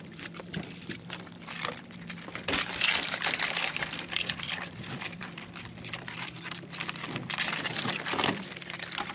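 Wire-mesh crab trap being handled and pried open: a dense run of crackling, rattling clicks, heaviest from about two and a half seconds in.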